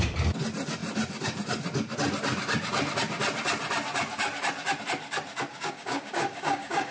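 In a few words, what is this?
hand saw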